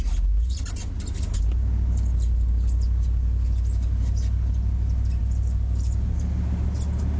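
A 1989 Chevrolet K2500 pickup's 5.7-litre 350 small-block V8 running under way, heard from inside the cab as a steady low drone, with frequent small clicks and crackles over it. The drone dips briefly about half a second in, then holds steady.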